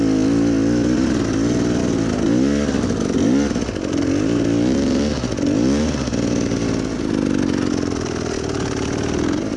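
Enduro dirt bike engine revving hard, its pitch rising and falling again and again as the throttle is opened and eased. The rider is fighting for traction on a slippery, rain-soaked climb, with the rear wheel spinning under throttle.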